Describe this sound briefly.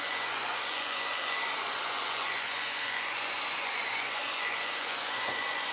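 Handheld hair dryer blowing steadily.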